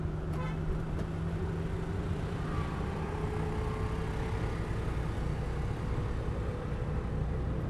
Soundscapes > Urban
AMB CITY INDIA BENGALORE Ride in TukTuk 3 (48 24)12.2024
CAR, CITY, HORN, INDIA, STREET, TRAFFIC, TUKTUK, URBAN